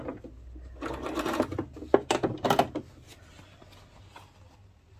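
Computerized sewing machine stitching a zigzag in a short run of about two seconds, starting about a second in, with a few sharp clicks as the fabric is taken out from under the presser foot.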